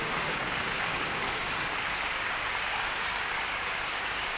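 Live theatre audience applauding, a steady even clapping throughout.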